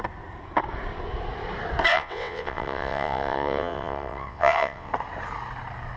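Skateboard wheels rolling on concrete, broken by several sharp clacks of the board on the concrete, the loudest about two and four and a half seconds in.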